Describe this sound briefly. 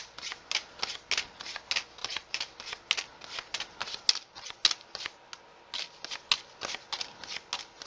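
Tarot cards being handled on a table.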